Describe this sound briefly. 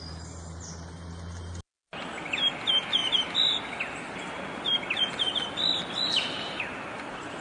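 Small songbird calling.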